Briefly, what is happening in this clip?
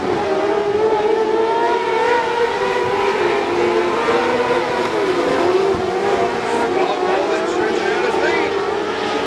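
A pack of winged sprint cars racing on a dirt oval. Several V8 engines run hard at once, their pitches overlapping and rising and falling continuously as the cars go around the track.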